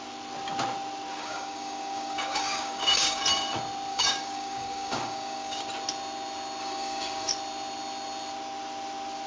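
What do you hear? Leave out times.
CNC electric tube bender with its loading robot working: sharp metallic clicks and clinks from clamps and tube handling.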